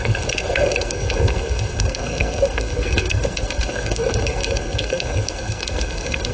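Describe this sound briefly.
Underwater sound through an action camera's waterproof housing: a steady low rumble of moving water with constant faint clicking and crackling, a few clicks louder than the rest.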